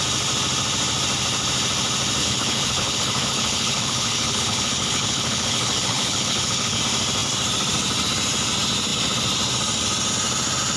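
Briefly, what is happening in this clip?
Excavator engine and hydraulic rock drilling-and-splitting attachment working the rock: a steady, loud machine noise with a strong high hiss that does not let up.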